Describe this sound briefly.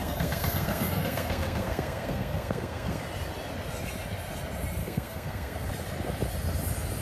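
Double-stack container freight train rolling past: a steady rumble of steel wheels on rail, with repeated clacking as the wheels pass over rail joints.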